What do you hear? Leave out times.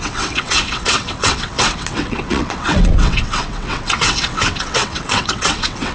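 Close-up crunching of a thin sheet of flavoured ice shaped like a face mask being bitten and chewed: rapid sharp crackles and snaps.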